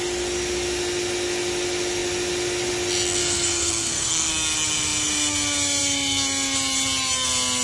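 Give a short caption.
A few light clicks.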